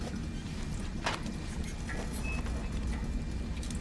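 Film soundtrack ambience of a submarine interior: a low steady rumble with a few faint knocks and one brief high tone about two and a half seconds in.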